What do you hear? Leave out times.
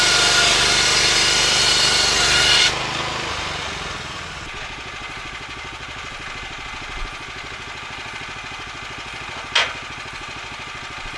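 Woodland Mills HM126 band sawmill running at full throttle while its band blade saws through a log, a steady engine drone with a hiss from the cut.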